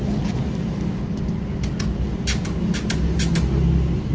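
Steady low rumble, with a quick run of about eight short, sharp ticks from about two seconds in until past three and a half seconds.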